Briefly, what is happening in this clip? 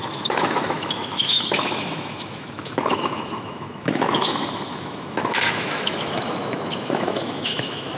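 Tennis rally on a hard court.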